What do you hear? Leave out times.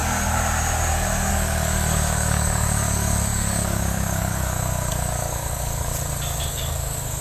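Steady buzzing and chirring of insects, with a low steady hum underneath.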